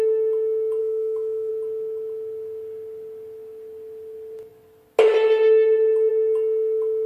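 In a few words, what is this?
tuning fork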